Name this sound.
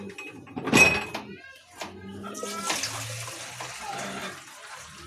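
pouring water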